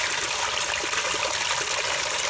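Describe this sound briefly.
Water pumped through a man-made rock creek, splashing over a low rock spill into a pool and trickling over stones downstream.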